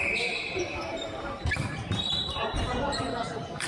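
Futsal ball being kicked and bouncing on a wooden court, with a loud thud a little under two seconds in and sharper knocks near the end. Players' shouts echo in a large sports hall.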